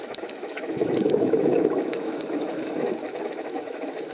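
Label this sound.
scuba bubbles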